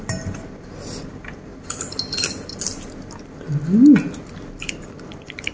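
A person chewing and biting into seafood (squid and prawns) with soft, wet mouth clicks and smacks. About four seconds in comes a short hummed "mm" that rises and falls in pitch.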